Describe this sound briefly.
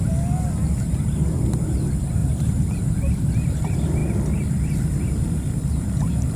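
Steady low outdoor rumble.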